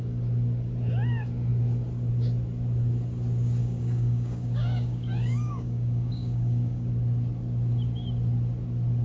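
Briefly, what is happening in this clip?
Newborn kittens mewing.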